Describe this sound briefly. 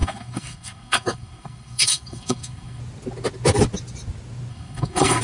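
Plastic shrink-wrap on a cardboard game box being slit with a small knife and handled: scattered crackles, scrapes and taps.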